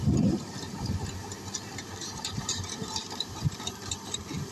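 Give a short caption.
Komatsu D155A crawler bulldozer pushing sand: its diesel engine running under load while its steel tracks clank and rattle.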